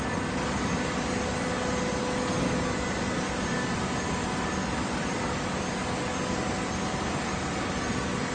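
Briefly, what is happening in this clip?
Horizontal hydraulic baler's power unit running with a steady mechanical hum and a few faint held tones.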